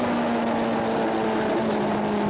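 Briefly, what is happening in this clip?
Onboard sound of a racing superbike engine at high revs. Its pitch shifts a few times with gear changes.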